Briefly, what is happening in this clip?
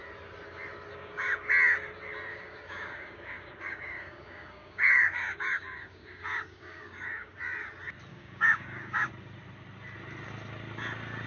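Crows cawing again and again.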